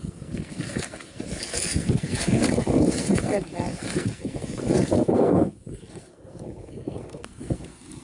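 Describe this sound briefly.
Wind buffeting the phone's microphone outdoors, with irregular knocks and rustling from the phone being carried.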